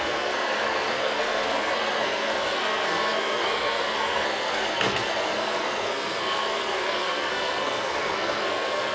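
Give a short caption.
Liectroux LL-302 robot vacuum cleaner switched on by its button: a click or two.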